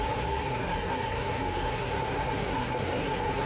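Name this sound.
engine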